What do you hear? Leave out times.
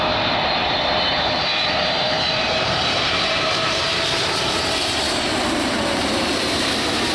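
Jet airliner engines on final approach, a loud steady rush with a whine that glides down in pitch as the aircraft passes.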